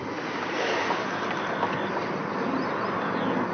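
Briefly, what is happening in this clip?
Military transport helicopter flying.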